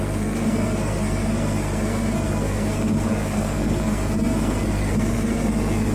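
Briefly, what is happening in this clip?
Side-by-side ATV engine running steadily at road speed, holding one even pitch with a low rumble beneath.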